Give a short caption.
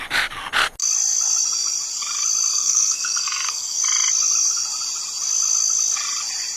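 A string of wild animal sounds: high insect-like trilling and bird chirps.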